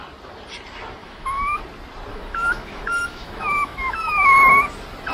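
Young puppies whining: about six short, high-pitched whimpers, several falling in pitch, starting about one and a half seconds in, with one longer drawn-out whine just past the middle.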